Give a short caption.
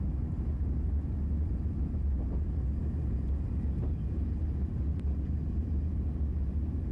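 Loud, steady low rumble of an Airbus A350-900's Rolls-Royce Trent XWB engines at takeoff power, heard from inside the passenger cabin.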